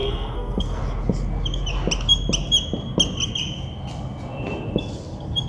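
Whiteboard marker squeaking and ticking on the board in short, quick strokes as words are written, over a low steady hum.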